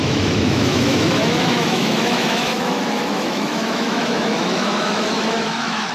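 A pack of midget race cars running together on an indoor dirt track, their engines making a steady, loud din that echoes around the enclosed arena.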